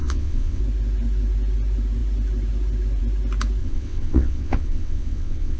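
A few isolated clicks from operating a laptop running diagnostic software, over a low steady hum.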